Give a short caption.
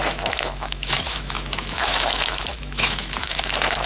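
Clear slime packed with large colourful beads being squeezed and stretched by hand: a dense, irregular crackling and popping.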